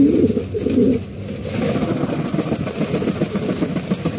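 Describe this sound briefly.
Pomeranian Pouter pigeon cooing: runs of low, rolling coos, with stretches of a rushing noise between them.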